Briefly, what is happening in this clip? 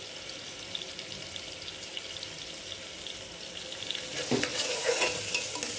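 Chopped onion, tomato and green chillies sizzling in hot oil in a pot, a steady hiss with small crackles.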